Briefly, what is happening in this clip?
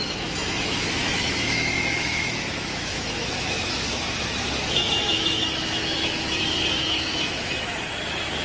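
Busy city street traffic: engines running and vehicles passing, with frequent short horn toots.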